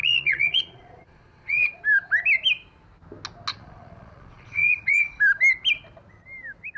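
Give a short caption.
White-rumped shama singing.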